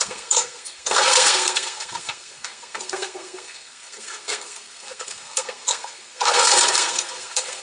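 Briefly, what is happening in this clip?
Small engine on a crawler-type pesticide sprayer being pull-started.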